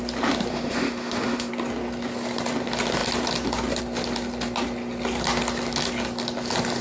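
Irregular small crunches and crinkles from eating Takis Fuego Wavy corn chips: chips crunching as they are chewed and the foil snack bag rustling, over a faint steady hum.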